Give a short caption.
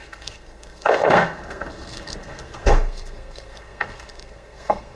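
Kitchen clatter at the stove: a wooden spoon stirring sauce in a frying pan, with a few sharp knocks of spoon, pan and spice jar.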